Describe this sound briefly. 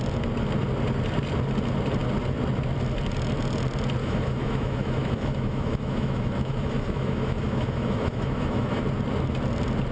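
Inside the cabin of a BMW 540, the V8 engine runs at a steady cruise, mixed with tyre noise on a wet road surface.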